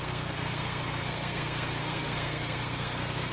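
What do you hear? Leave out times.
Small gasoline engine of a Frontier OS35 portable band sawmill running hard while the band blade cuts through a cedar log.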